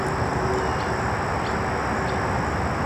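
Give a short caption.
Outdoor ambience in several short clips.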